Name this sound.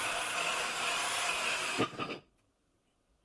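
circular saw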